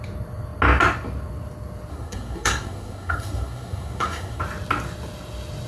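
Spoon knocking against a cooking pot and bowl as curry paste is spooned into the pot: two sharp knocks about half a second in, then several lighter taps.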